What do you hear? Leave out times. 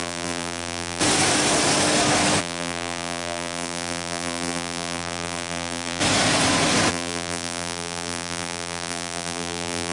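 Steady machinery din of a garment workshop.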